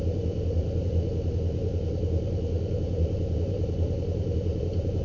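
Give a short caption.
An engine idling steadily and evenly, with a deep, unchanging hum that does not rise or fall.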